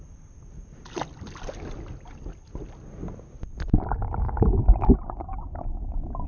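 Small splashes and drips of water at a kayak's side. About four seconds in, the sound turns to the muffled rumble and gurgle of moving water heard with the camera submerged.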